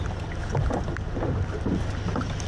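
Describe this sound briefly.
Small fishing boat's engine running steadily with a low hum, with scattered knocks and clatter on board.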